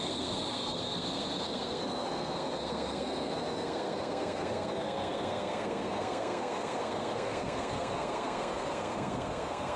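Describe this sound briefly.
Berlin U-Bahn IK-series small-profile train running on the rails: a steady rumble of wheels and running gear.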